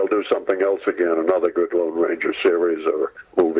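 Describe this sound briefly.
A man talking over a telephone line, his voice thin and narrow as on a phone call.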